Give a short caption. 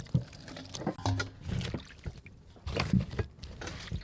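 Water splashing and dripping in a large metal basin as lemongrass stalks and peeled onions are washed by hand, in irregular bursts with a few sharp knocks.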